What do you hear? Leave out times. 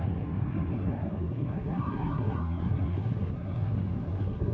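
Military aircraft flying low overhead: a loud, steady rush of engine noise.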